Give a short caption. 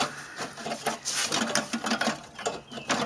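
Sheet-metal engine tin of a 1971 Volkswagen Beetle scraping, rattling and clanking as it is worked out of the engine bay past the rubber engine seal by hand: a dense run of irregular metal clicks and scrapes.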